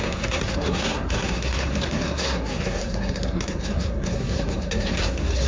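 Small scissors cutting through painted card in a series of short snips.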